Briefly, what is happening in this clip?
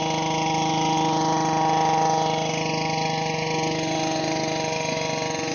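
STIHL BT 230 earth auger's small two-stroke-mix (4-MIX) petrol engine running steadily at a constant speed.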